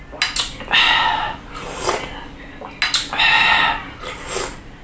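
Eating noises at close range: loud slurps of spicy chicken broth sucked from a spoon, about three of them, with short lip and mouth clicks between.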